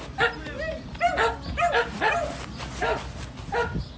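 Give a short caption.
Standard F1b Goldendoodle puppy yipping over and over.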